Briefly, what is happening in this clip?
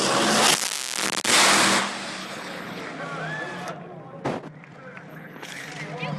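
Top fuel dragsters' supercharged nitromethane V8 engines making a full-throttle run.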